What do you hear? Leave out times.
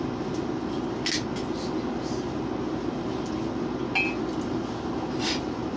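A few short clicks and clinks of a ceramic mug and a plastic cola bottle being handled at a table.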